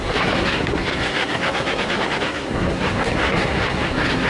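A Clorox wipe rubbed quickly back and forth over a white Nike Air Force 1 sneaker, a rhythmic scrubbing of several strokes a second.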